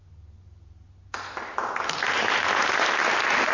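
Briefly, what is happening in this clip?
Audience applauding after a cello and piano performance ends.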